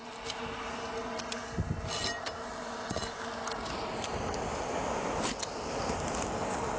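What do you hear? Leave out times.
Knife cutting asphalt roof shingles: scattered short scrapes and clicks over a steady background rumble with a faint low hum.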